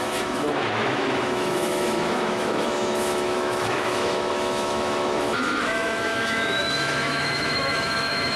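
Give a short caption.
HumminGuru ultrasonic vinyl record cleaner running with a steady whine made of several tones.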